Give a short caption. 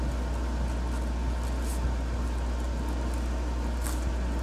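Steady low electrical hum of room tone under quiet tabletop handling.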